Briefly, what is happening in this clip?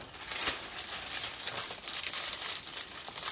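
A diamond painting canvas and its clear plastic cover film crinkling and crackling as they are pressed and smoothed flat by hand and with a plastic scraper.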